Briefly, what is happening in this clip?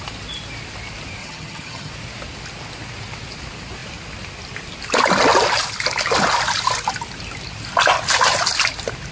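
Water splashing and pouring in about ten short, irregular bursts as a large coconut snail is dipped and rinsed by hand in shallow stream water, with water draining out of its shell. A faint steady stream runs between the bursts.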